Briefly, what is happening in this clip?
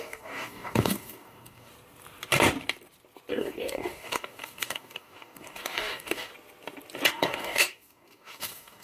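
Spring-loaded metal draw latches on a Ludlum 14C rate meter's case being unsnapped and the case opened by hand: scattered sharp metallic clicks and clacks.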